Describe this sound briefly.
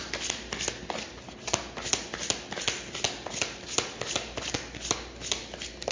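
A tarot deck being shuffled by hand.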